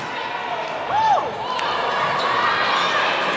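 A volleyball rally in a reverberant gym: a few sharp hits of the ball on players' arms and hands, with short calls from the players. A mix of crowd voices builds over the second half.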